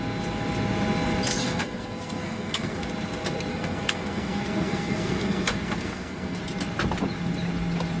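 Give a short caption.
Cabin noise of a Boeing 737-800 taxiing onto the gate: a steady hum and low rumble with two steady whining tones.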